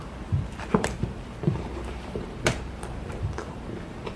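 A person biting into a burger and chewing with the mouth closed: faint, irregular wet mouth clicks and smacks, with two sharper clicks about one and two and a half seconds in.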